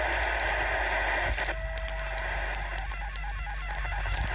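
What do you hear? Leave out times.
CB radio receiver hissing static through its speaker while its channel knob is turned through the band: the noise breaks and changes several times as the channels switch.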